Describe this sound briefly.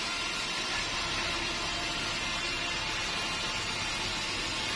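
Band sawmill blade cutting lengthwise through a teak log, a steady sawing noise with the machine running underneath.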